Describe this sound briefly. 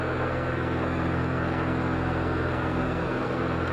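Beechcraft Bonanza's piston engine and propeller heard from inside the cockpit.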